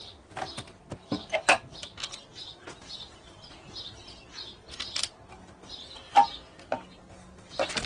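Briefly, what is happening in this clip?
Small birds chirping in the background, with a handful of sharp metal clicks and knocks from the Logosol Timberjig mill bracket being handled and fitted on the chainsaw bar; the chainsaw is not running.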